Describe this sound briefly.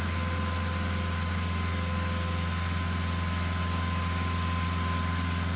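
Megalift side-loading trailer's hydraulic power unit running steadily as its crane arms lift a container: a constant low hum with a thin steady whine above it.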